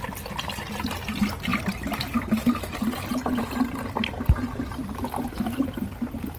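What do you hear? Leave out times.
Coolant being poured through a funnel into a Toyota Prius inverter coolant reservoir, an irregular splashing trickle as the system fills.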